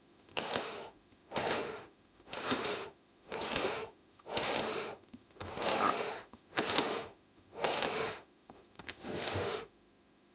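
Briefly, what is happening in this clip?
Balloon whisk folding egg-yolk batter into meringue in a glass bowl: a soft wet swish with each stroke.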